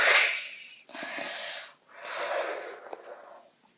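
A person's breath huffed out close to the microphone, three breathy bursts in a row, the first the loudest.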